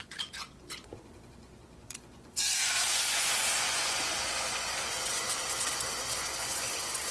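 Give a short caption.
A few knocks.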